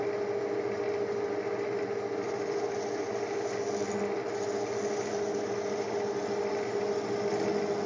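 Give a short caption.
Wood lathe running with a steady hum while a hand chisel cuts into the spinning wooden blank, the scraping of the cut coming and going in spells as the tool works.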